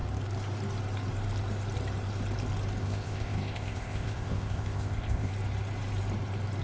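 Hot water pouring in a steady stream from a kettle into a pot of mung bean, squash and coconut-milk stew, with a steady low hum underneath.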